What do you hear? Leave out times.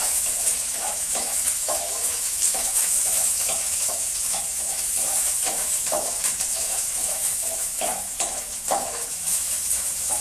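Chopped garlic and onion sizzling in hot oil in a wok, with a steady frying hiss that starts as they are scraped in from a plate. A wooden spatula stirs them throughout, giving many short scraping strokes against the pan.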